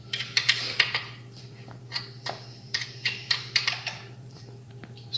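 Irregular light clicks and crinkles from cats playing in a crumpled sheet of white foam packing material on a tile floor, over a steady low hum.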